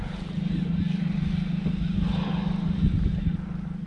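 Boat motor running steadily at low trolling speed, a constant hum under a hiss of wind and water.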